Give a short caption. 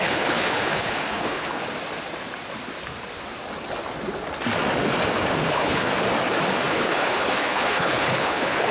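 Sea surf: waves breaking and washing in, the rushing noise swelling and fading several times, with a few abrupt jumps in level.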